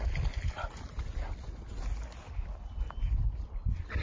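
Puppies at play, giving a few brief, faint vocal sounds over a low rumble.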